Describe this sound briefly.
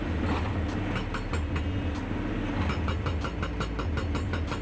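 Excavator-mounted hydraulic rock breaker hammering on rock in rapid, regular blows, in several runs with brief pauses between, over the steady hum of the excavator's diesel engine.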